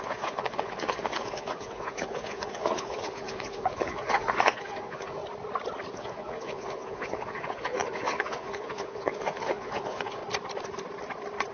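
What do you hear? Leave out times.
Close-miked eating by hand: wet chewing and lip smacking with irregular clicks and squelches as curry-soaked egg and fried rice are eaten, over a faint steady hum.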